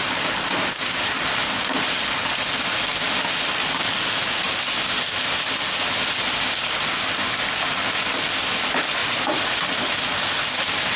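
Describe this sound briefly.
Minced pork and diced onion sizzling in a non-stick frying pan with a steady hiss, with scattered clicks and scrapes as a spatula stirs them against the pan.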